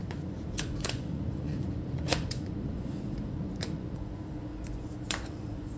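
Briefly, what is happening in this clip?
Scattered sharp clicks and taps of plastic and metal as a replacement laptop battery is set into an Asus Zenbook UX303 chassis and pressed down into place, over a steady low hum.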